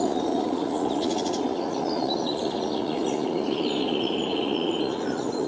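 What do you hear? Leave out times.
Small songbirds calling around hanging seed feeders.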